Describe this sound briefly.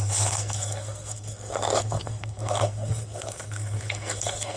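Dry grass, twigs and dead leaves rustling and crackling, with roots and soil tearing loose, as a hand pulls up a clump of grass.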